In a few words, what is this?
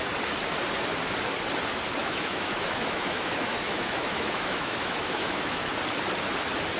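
creek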